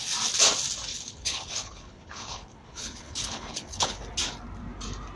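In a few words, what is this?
footsteps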